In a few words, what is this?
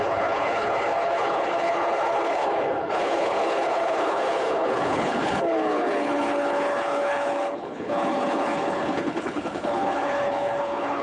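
train horn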